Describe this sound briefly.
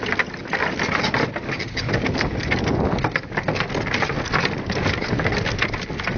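Bicycle tyres rolling over the loose wooden planks of a plank bridge, the boards clattering and knocking continuously as they are ridden over.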